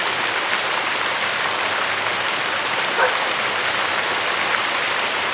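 Steady rain falling, with a few separate drops ticking.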